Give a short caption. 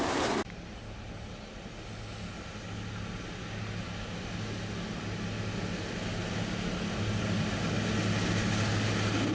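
A Taiwan Railway diesel multiple unit approaches and passes at close range.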